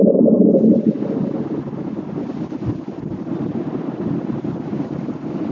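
A congregation calling out an answer together, loud for about a second and a half, then dying down to a low, steady murmur.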